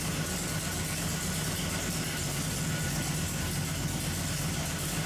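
Carbureted 540 cubic-inch V8 running steadily at idle on an engine dyno, its headers exhausting through the dyno cell's exhaust pipes.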